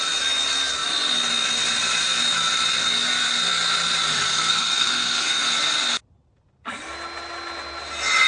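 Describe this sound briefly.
Light taps and rubbing as a board is marked out with a square.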